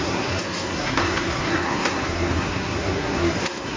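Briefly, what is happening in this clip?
Steady hum of running machinery, with a few light knocks and clinks over it.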